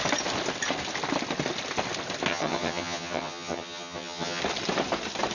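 Hailstorm: a dense, steady hiss of falling hail, with many sharp, irregular knocks of large hailstones striking hard surfaces.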